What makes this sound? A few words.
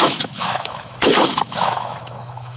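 shotgun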